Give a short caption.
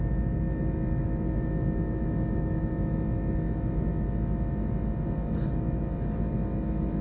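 Airbus A330-200 jet engines heard inside the passenger cabin in flight: a steady low drone with a layer of steady humming tones.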